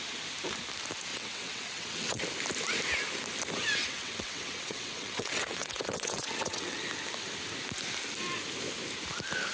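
Steady rain-like hiss of water spraying down from overhead fountain fixtures and splashing onto an indoor waterpark's lazy river.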